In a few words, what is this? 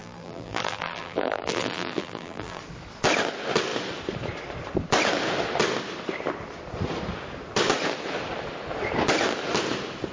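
fireworks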